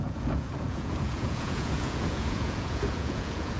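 Steady rush of wind buffeting the microphone over the wash of small sea waves.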